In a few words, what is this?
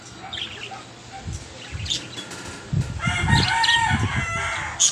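rooster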